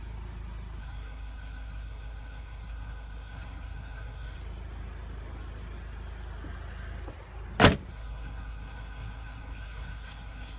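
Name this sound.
car hatch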